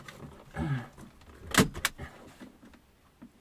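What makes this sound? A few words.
staple gun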